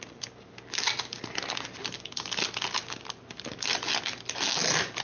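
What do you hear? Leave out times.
A foil Pokémon card booster pack being torn open and crinkled by hand.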